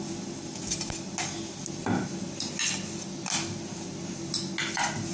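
Rolling pin rolling out paratha dough on a round steel rolling base, clicking and knocking against the metal about seven times at uneven intervals. A steady low hum sits underneath.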